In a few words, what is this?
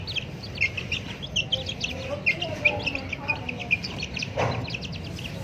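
chick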